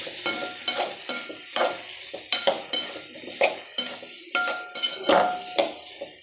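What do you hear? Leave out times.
Vegetables sizzling in hot oil in a steel kadai.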